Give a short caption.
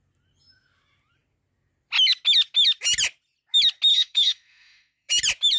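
Young Alexandrine parakeet giving loud, harsh squawks in quick runs of three to five calls.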